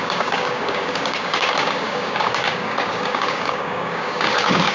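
Thin plastic noodle wrapper crinkling and crackling in irregular clicks as it is handled and turned over, over a faint steady hum.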